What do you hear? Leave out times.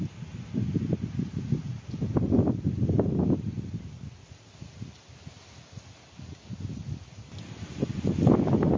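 Wind buffeting the phone's microphone in gusts.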